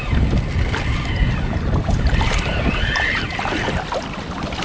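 Wind buffeting the microphone and sea water lapping around a kayak, with a faint high whine that rises and falls at the start and again midway.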